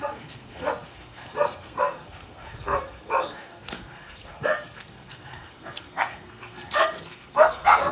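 Small dog barking, repeated short yaps about one or two a second, coming faster and louder near the end.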